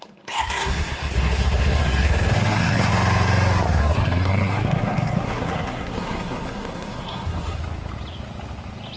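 Kawasaki Versys-X 300's parallel-twin engine starting about half a second in and running. The bike then pulls away, and the engine sound fades steadily as it rides off into the distance.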